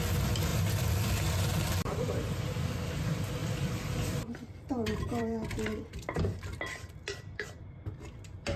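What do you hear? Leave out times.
Beef, tomato and spices sizzling in a hot wok as a wooden spatula stirs them, over a steady low hum.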